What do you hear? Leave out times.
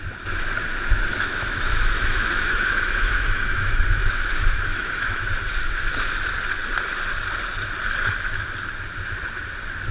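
River water rushing over and below a small weir, heard from a kayak's deck as a steady churning hiss, with irregular low thumps as the kayak is paddled through the choppy outflow.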